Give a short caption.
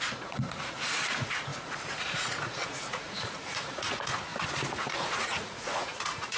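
Border Terrier and puppy scampering and play-wrestling on a tiled floor.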